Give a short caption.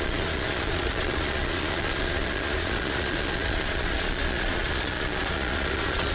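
Steady room noise: an even hiss over a constant low hum, unchanging throughout.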